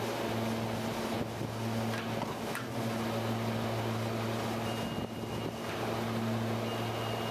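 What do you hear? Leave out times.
SEPTA Silverliner electric commuter railcar standing at a platform, its onboard equipment giving a steady low hum.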